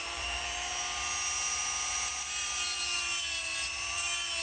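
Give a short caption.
Ryu RDG 3.2 mini die grinder running with a small cut-off disc slicing through PVC pipe: a steady motor whine with a grinding rasp, its pitch sagging slightly a few times as the disc bites into the plastic.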